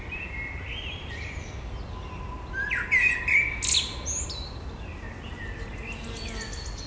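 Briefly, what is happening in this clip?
Male Eurasian blackbird singing.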